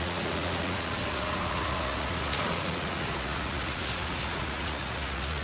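Steady heavy rain falling on pavement, with a low steady hum underneath.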